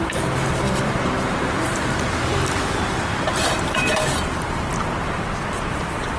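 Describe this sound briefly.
Metal spoon clinking and scraping against metal cookware.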